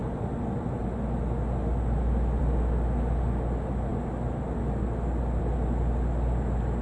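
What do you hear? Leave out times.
Cabin noise of an N700-series Shinkansen running slowly alongside a station platform.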